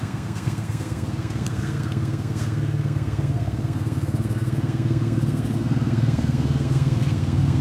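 A small engine running steadily nearby, a low hum that swells a little over several seconds, with a few faint high chirps over it; the sound cuts out for an instant near the end.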